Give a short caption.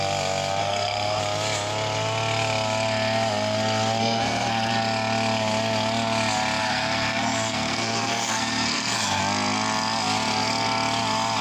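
A small engine running steadily, its pitch wandering slowly up and down over a low hum.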